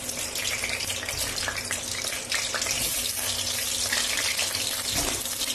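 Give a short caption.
Boiled whole potatoes sizzling and crackling in hot mustard oil in a kadai as they are dropped in to fry.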